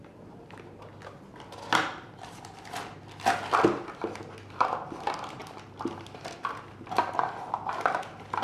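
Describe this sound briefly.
Unboxing handling noise: plastic wrap crinkling and the keyboard knocking and rubbing against its cardboard and foam packaging as it is lifted out. Irregular knocks and rustles.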